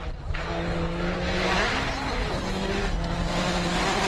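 Rally car engine at high revs on a gravel stage, its note rising and dropping several times as it changes gear and lifts, over the rough hiss of tyres on loose gravel.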